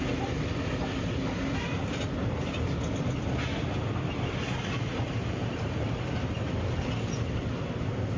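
Inside the cabin of a moving bus: the engine drone and road rumble run steady and loud, with a few brief clicks and rattles along the way.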